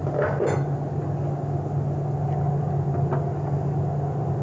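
Steady low hum in the kitchen, with a short clatter about half a second in and a few faint scrapes of a spatula in a nonstick pan of cooked upma.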